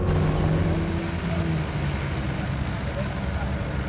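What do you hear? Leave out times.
Aerolite 103 ultralight's engine and propeller running, the pitch rising and falling with throttle changes.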